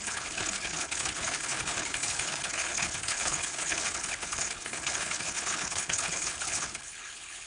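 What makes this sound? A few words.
rickshaw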